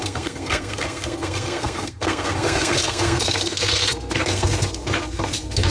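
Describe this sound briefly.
Blocks of dyed gym chalk crushed and crumbled by hand.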